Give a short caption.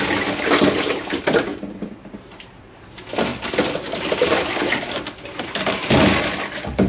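Aquarium stones being poured and spread by hand in a container of shallow water.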